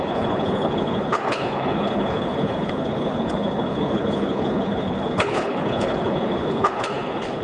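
Power squaring shear running idle: a steady mechanical noise with a constant high whine, broken by a few sharp clicks and knocks.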